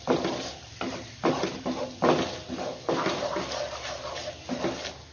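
Wooden spatula stirring and scraping thick onion-tomato masala around a nonstick frying pan: a string of uneven soft scrapes, each under a second apart.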